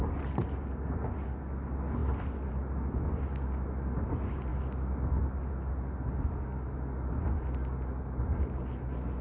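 Steady low rumble of a vehicle's engine and tyres at highway speed, heard from inside the vehicle, with a brief knock just under half a second in.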